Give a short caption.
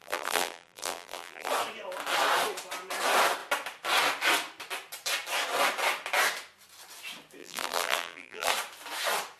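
Duct tape being pulled off the roll in repeated ripping strokes as it is wound round and round, with a few short pauses.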